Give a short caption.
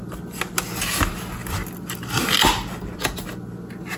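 Packaging being unpacked by hand: plastic wrap crinkling and tearing, paper and a moulded pulp tray rustling and scraping in irregular bursts, with a few sharp knocks.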